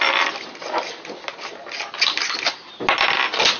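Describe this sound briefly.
Four shots from a Ruger 77/44 .44 Magnum bolt-action carbine, each echoing briefly in the covered firing booth. Between the shots come metallic clicks and clinks of the bolt being worked and brass cases landing.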